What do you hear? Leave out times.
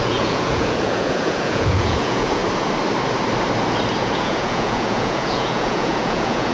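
Steady rush of flowing river water, an even hiss without distinct events.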